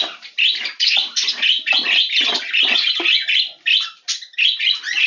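Budgerigars chattering and chirping, with short scraping and rustling strokes as wood shavings are scraped off the floor of a nest box.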